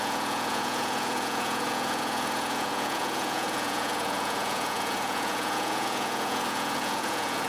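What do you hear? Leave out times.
Small generator gas engine running steadily on natural gas fed through a conversion kit regulator, whose mixture screw is being set for best running.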